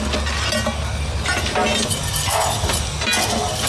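Irregular metallic clinks of steel pry bars striking a steel rail and its elastic rail clips, about six sharp strikes with short ringing, over a steady low rumble.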